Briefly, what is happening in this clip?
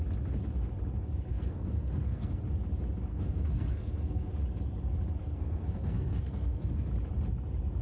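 Car cabin noise while driving a rough unpaved mountain road: a loud, steady low rumble of engine and tyres on gravel, with repeated knocks and jolts as the car hits bumps and stones.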